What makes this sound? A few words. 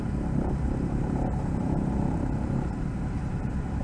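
aircraft engine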